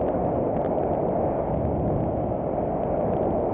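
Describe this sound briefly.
Moving motorcycle heard from a camera beside the rider's helmet: loud, steady wind rush over the microphone with road and engine noise underneath.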